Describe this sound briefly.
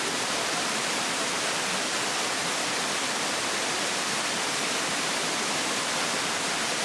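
Small waterfalls spilling over rock ledges into a gorge pool: a steady, even rush of water.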